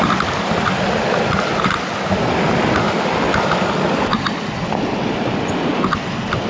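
Footsteps crunching on a dirt trail, irregular clicks a few times a second, over the steady rush of a mountain creek.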